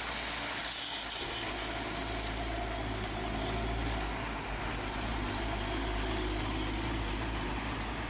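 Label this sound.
truck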